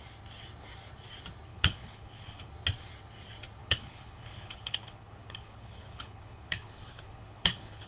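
Scattered light clicks and taps of acrylic painting supplies being handled on a work table, about five sharper ones spread irregularly among fainter ticks, over a steady low hum.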